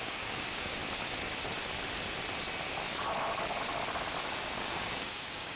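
A huge stadium crowd cheering and yelling, so loud that the microphone overloads into a harsh, distorted roar.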